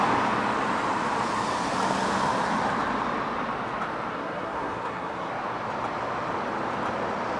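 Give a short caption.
Road traffic: a steady rush of passing cars and other vehicles.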